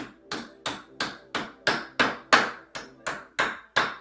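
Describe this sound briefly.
Claw hammer tapping white plastic pegs into the edge of an IKEA Alex drawer-unit panel.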